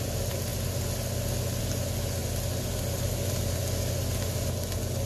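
Diced onions sizzling steadily in butter and olive oil in a nonstick frying pan, browning over medium-high heat, with a fine crackle throughout. A few faint clicks come near the end as a wooden spatula stirs them.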